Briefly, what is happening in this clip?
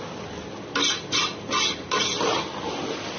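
A metal spoon stirs and scrapes sweet rice around a metal pot, with a steady sizzle from the hot pan underneath. Sharp scrapes and clinks against the pot come in short clusters.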